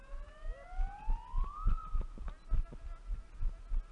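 A siren winds up, rising smoothly in pitch over about two seconds, then holds one steady tone. Low thuds repeat about three times a second underneath.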